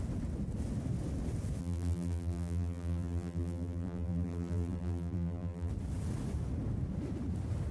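Wind buffeting the microphone: a loud, steady, low rumble of noise.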